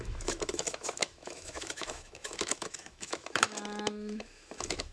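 Boxed toy dragon being turned over in the hands: the cardboard and plastic packaging crinkles with many small clicks and taps, and a short steady hum sounds about three and a half seconds in.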